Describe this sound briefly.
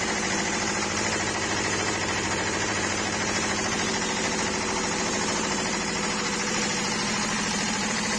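Twin-cylinder engine of a ROXVEL 20 kVA generator set running steadily at constant speed, loud and even, with the generator producing mains voltage.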